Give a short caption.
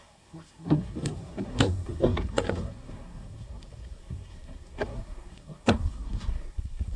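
Irregular knocks and clatter from work on a dirt kart, over a steady low rumble.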